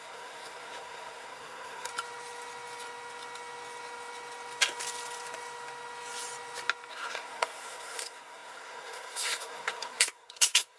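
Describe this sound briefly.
Wooden strips being handled and pressed onto a plywood beehive cover: wood rubbing and scraping on wood in short bursts.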